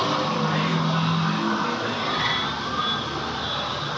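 Na'vi River Journey's ambient forest soundscape: a steady rushing hiss with gliding whistle-like calls over it and a low held tone from about half a second to two seconds in.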